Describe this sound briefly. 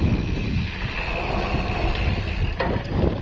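Mountain bike rolling down a dirt singletrack: wind buffeting the microphone and the tyres rumbling over the ground, with frequent knocks and rattles from the bike over bumps.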